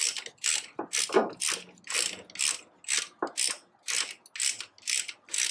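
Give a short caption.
Hand ratchet wrench clicking as brake caliper mounting bolts are run in and tightened.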